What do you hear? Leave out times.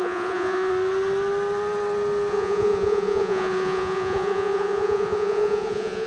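Yamaha R6 inline-four engine at high revs, heard onboard.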